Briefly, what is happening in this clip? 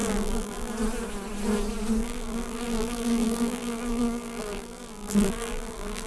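A honeybee hive buzzing.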